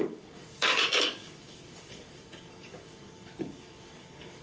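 A brief clatter of clinks, like glass or metal dishware knocking together, about half a second in, and a single fainter knock later, over a low steady hum.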